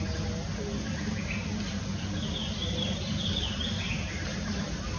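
Outdoor ambience: a steady low rumble, with a run of high, warbling chirping calls about two and a half seconds in that lasts just over a second.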